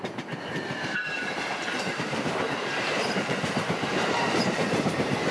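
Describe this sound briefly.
Amtrak Downeaster passenger train, a GE Genesis diesel locomotive and its coaches, passing close by at speed, with the wheels clattering over the rail. Its horn chord sounds over much of the pass.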